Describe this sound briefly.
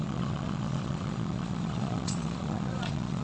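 Vehicle engine idling steadily under indistinct background voices.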